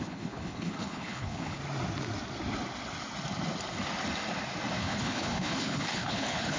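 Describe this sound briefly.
Two African elephants splashing and sloshing through river water as they wrestle.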